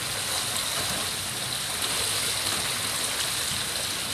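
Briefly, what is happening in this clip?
Splashing and churning water from a swimmer's front crawl arm strokes and flutter kick in an indoor pool, a steady rushing wash that swells and eases, over a low steady hum.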